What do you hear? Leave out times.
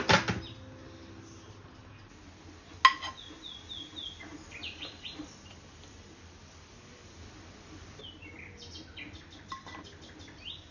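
Spoon and ceramic dishes clinking as food is served.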